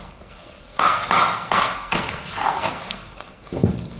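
Steel ladle stirring a thick mass of cooked poha and sugar in a nonstick kadai, knocking and scraping against the pan. A run of sharp taps comes about a second in, with a couple more near the end.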